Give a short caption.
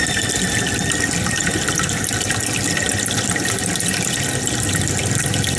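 Aquarium water trickling and bubbling steadily, with a constant patter of tiny splashes and pops, as from a filter outflow or air bubbles breaking at the surface.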